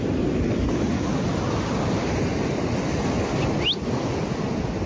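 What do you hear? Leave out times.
Ocean surf washing in and breaking steadily, with some wind on the microphone.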